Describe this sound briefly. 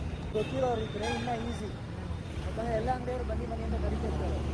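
Busy city street traffic: motorbikes and cars passing.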